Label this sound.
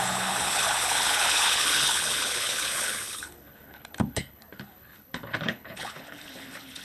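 lentils in water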